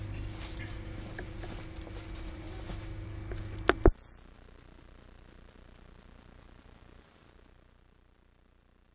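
Steady low machine hum with a few light ticks. It stops with a loud click about four seconds in, and the sound then fades to near silence.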